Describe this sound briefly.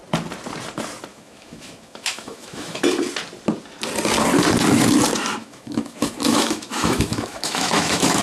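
A cardboard box being handled and opened.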